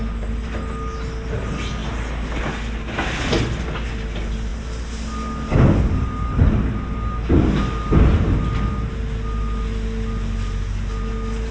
just curious how it sounds with another microphone
(SD702, AT BP4025)
Maribor, Slovenia, 28 May 2012, ~14:00